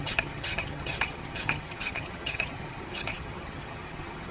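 Aerosol cleaner sprayed in short hissing bursts, about two a second, onto an AMD CPU and its AM3+ socket, with a pause before a last burst near the end.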